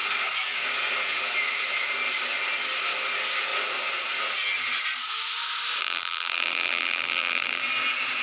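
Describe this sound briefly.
Handheld electric disc sander running steadily as it strips paint from a wooden gate, a high motor whine over the rasp of the disc on the wood.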